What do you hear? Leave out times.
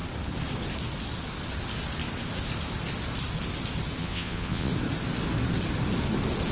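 Heavy rain pouring onto pavement, a dense steady hiss.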